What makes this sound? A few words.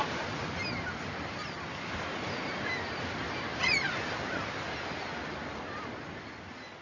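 ambience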